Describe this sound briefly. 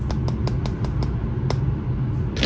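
Salt and pepper being sprinkled onto raw sliced beef on a plate.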